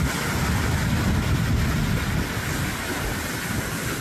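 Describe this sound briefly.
Ocean surf breaking and spraying against shoreline rocks, with wind buffeting the microphone as a low rumble.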